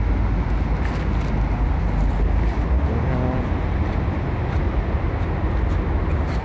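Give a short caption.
Steady outdoor background noise with a low rumble.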